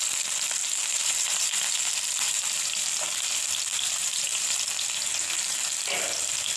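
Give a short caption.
Chopped onion sizzling in hot oil in a non-stick pan, starting suddenly, with a wooden spatula scraping and tapping against the pan as it is stirred.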